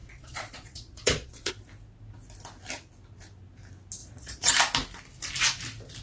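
Plastic protective film being peeled off and crinkled by hand: a run of irregular crackles and rustles, loudest about four to five seconds in.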